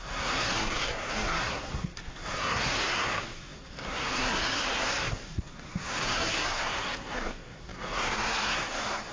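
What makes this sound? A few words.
snow scraping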